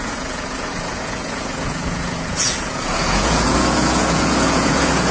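Concrete mixer truck's diesel engine running, growing louder and deeper about three seconds in. A short click comes just before the rise.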